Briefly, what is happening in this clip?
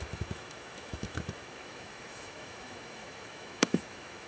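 Scattered light clicks and taps over a steady low hiss.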